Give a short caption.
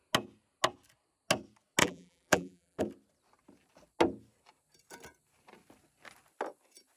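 Machete chopping into a thick green bamboo culm.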